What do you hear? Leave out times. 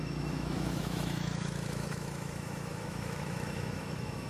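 Road traffic: engine rumble of passing vehicles that swells and fades several times, over continuous background noise with a few thin steady high-pitched tones.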